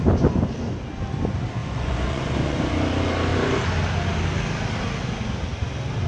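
Street traffic: small motorcycle engines running steadily, with a brief knock or two at the start.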